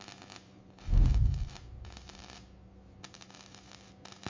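Welding arc crackling and spitting in irregular bursts as a robotic torch runs along a steel seam. A deep boom about a second in is the loudest sound, over a faint steady hum.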